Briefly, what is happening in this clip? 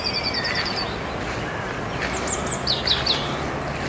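Songbirds chirping, with a few short rapid trills among the calls, over steady outdoor background noise.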